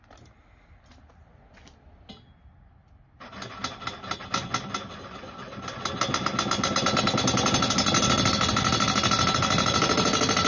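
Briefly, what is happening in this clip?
Cordless angle grinder cutting through steel tube: a steady loud run with a whine, a sudden stop, a short burst.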